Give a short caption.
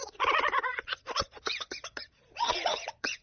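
A person laughing and giggling, high-pitched, in quick runs of short breathy bursts with brief pauses between them.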